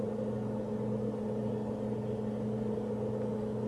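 Steady low hum with a few constant pitches and no impact or other distinct sound.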